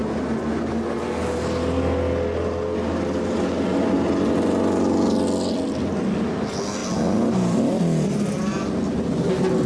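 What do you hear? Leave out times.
A line of Fiat Uno and Alfa Romeo club race cars driving slowly past one after another, their engines running at low speed with repeated blips of the throttle, the pitch rising and falling as each car pulls away.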